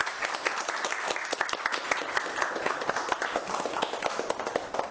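A group of students applauding together: many hands clapping in a dense, continuous patter.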